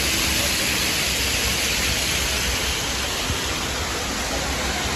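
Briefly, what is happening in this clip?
Steady city street noise from road traffic.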